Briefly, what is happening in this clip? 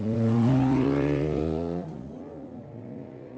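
A motorcycle accelerates past and pulls away.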